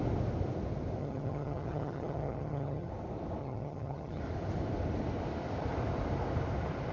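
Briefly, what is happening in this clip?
Sea waves breaking and washing up a pebble beach at high tide.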